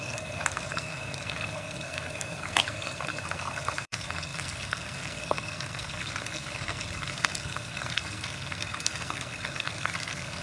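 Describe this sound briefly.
Whole chicken frying in hot oil in a wok: steady sizzling and bubbling with scattered small pops, over a faint steady whine.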